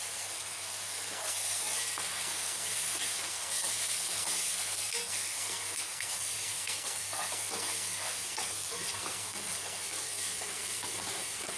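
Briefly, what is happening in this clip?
Onion-tomato masala frying in ghee and oil in a pan, a steady sizzle, while a spatula stirs it, knocking and scraping against the pan in many small irregular clicks.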